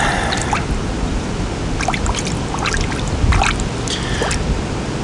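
Water splashing and dripping in small scattered drops as a coin is rinsed and rubbed clean by hand.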